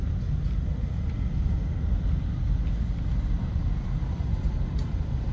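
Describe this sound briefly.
Steady low outdoor rumble of background noise.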